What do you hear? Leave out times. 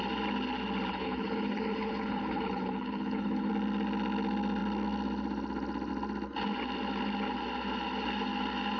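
Vertical milling machine running steadily.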